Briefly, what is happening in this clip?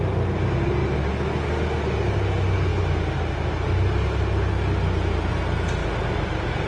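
Propane-fuelled forklift running with a steady low engine hum.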